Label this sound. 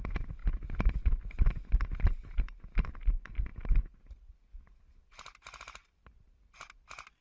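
airsoft gun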